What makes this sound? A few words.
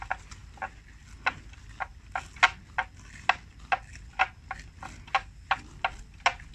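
water buffalo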